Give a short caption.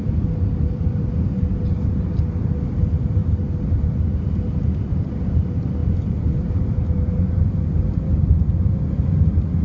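Airbus A319 cabin noise on approach with flaps extended.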